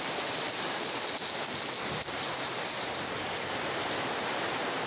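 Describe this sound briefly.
Heavy rain pouring down and splashing on a wet concrete path in a steady hiss of storm rain.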